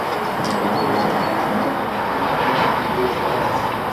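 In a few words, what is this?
noise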